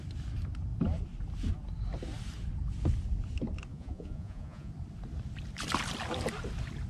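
Water lapping and sloshing against a fishing kayak's hull, with small irregular knocks and a louder splash about five and a half seconds in.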